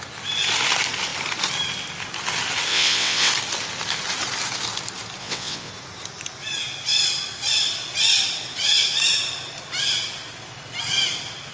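A run of short, high-pitched animal calls, each a brief rising-then-falling squeal, repeated about two a second through the second half. A few fainter ones come near the start.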